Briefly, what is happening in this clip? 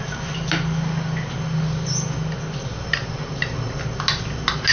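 Metal spoon clinking and scraping against a glass bowl as cake batter is pushed out of it into a steel tin.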